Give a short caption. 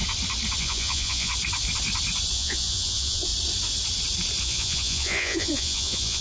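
Small dog panting quickly and evenly with its tongue out, cooling off after a long walk in the summer heat, over a steady high drone of cicadas.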